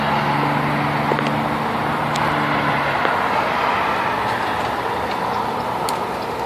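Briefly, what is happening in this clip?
A vehicle passing.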